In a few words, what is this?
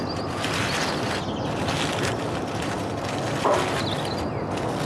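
leaf rustling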